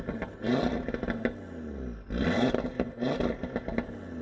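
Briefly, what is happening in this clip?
Audi RS3 sedan's turbocharged 2.5-litre five-cylinder revved again and again while stationary.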